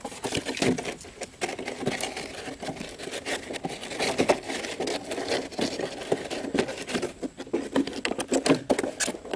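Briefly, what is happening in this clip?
Scissors cutting a clear plastic bottle, the plastic crackling and clicking as it is cut and handled.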